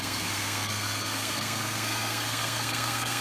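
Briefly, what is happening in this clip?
An engine runs steadily.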